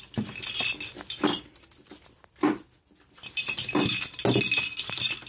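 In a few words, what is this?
toy ball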